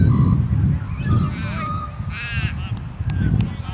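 Birds calling, with a loud, harsh, crow-like call about halfway through, over a steady low rumble. Two sharp clicks come near the end.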